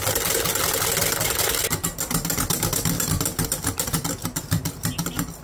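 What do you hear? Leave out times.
Hand whisk beating cream with cocoa in a glass bowl.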